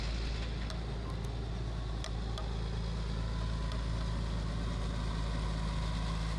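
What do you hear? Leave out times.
Diesel engine of a large John Deere tractor running steadily as it drives by towing an applicator toolbar.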